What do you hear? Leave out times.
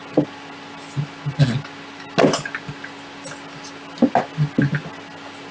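Irregular clicks and knocks from the stiff ball-jointed legs of a Joby GorillaPod 5K tripod being bent and repositioned by hand.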